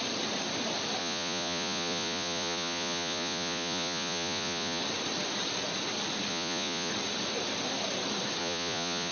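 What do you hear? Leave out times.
Waterfall pouring over rock into a shallow pool: a steady, even rush of falling water.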